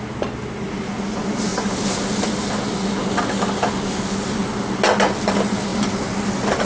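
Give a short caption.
White beans, diced vegetables and prawns sizzling and bubbling in olive oil in a stainless sauté pan, over a steady low hum.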